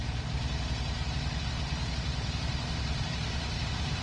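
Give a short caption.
Daimler-Benz DB 605 inverted V12 engine of a Messerschmitt Bf 109G-2, heard from inside the cockpit, running totally steady at the top of a loop without faltering.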